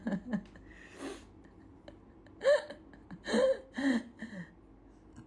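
People laughing: a string of short laughs at the start, a breathy intake about a second in, then a few short, gasping laugh bursts around two and a half to four seconds in.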